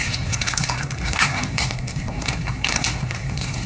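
Crinkling and rustling of a heat-sealed plastic tobacco pouch being handled and opened by hand, with a few sharper crackles through the middle.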